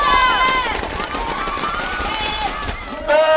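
Several high-pitched women's voices shouting and cheering over one another, rising and falling in pitch, as a goal is celebrated. About three seconds in, a louder, steady held tone begins.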